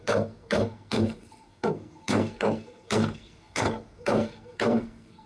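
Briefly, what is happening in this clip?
Wooden boards and a bamboo frame being knocked and struck. Scattered knocks and clatter come first.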